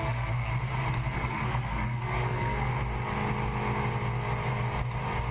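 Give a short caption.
Suzuki Swift Sport's 1.6-litre four-cylinder engine running hard at track speed, heard inside the cabin over road and wind noise.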